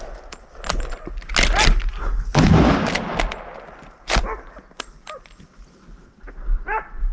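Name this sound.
gunshot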